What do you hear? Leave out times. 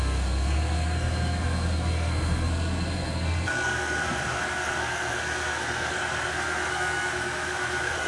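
Forklift engine running with a strong low hum.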